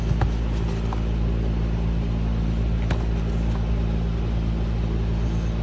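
Steady low hum of background noise, with a couple of faint taps and rustles as hands pick up and handle a cardboard CD album.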